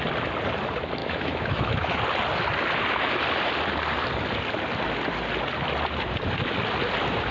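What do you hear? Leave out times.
Steady rushing noise of wind and choppy sea water.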